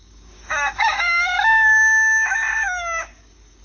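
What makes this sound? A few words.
rooster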